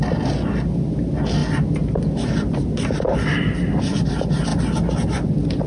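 Felt-tip marker drawing on lined spiral-notebook paper in many short strokes as a cloud outline is sketched, over a steady low room hum.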